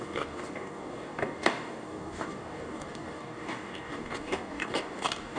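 Close-up chewing of a crunchy hard-shell taco: scattered small crunches and mouth clicks, a couple a bit louder about one and a half seconds in.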